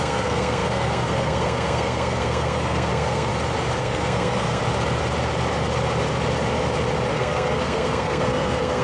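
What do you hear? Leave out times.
New Holland 8060 combine harvester cutting barley.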